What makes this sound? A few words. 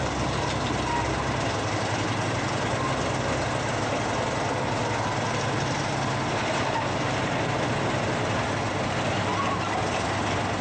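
engine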